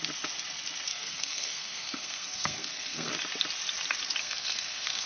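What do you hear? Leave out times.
Sausage slices sizzling in a hot frying pan on a stove.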